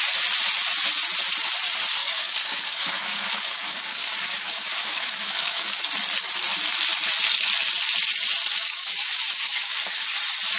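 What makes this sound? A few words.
frying oil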